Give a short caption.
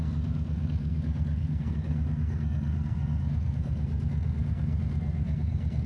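Harley-Davidson Street Bob's Milwaukee-Eight V-twin idling steadily, with an even, unchanging low beat and no revving.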